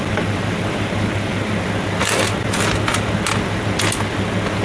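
Handling noise from the soldered sea glass figure being turned in a gloved hand: a scatter of light, sharp clicks and crinkles in the second half, over a steady low hum.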